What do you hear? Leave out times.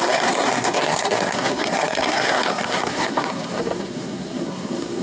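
Dry sphagnum moss and a plastic bag crackling and rustling as hands pull moss out and pack it around orchid roots.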